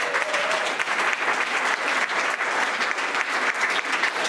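Audience applauding: steady, dense clapping from a roomful of people.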